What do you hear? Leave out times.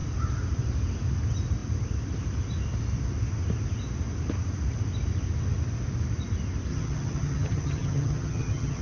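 Outdoor summer ambience: a steady high insect drone over a low, even rumble, with a few faint scattered chirps.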